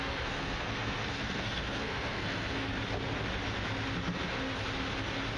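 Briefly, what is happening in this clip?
A steady machine drone: even rushing noise with a low hum underneath. There are no knocks or sudden sounds.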